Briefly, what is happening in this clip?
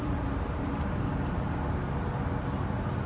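Steady city background noise: distant traffic noise with a faint low hum under it.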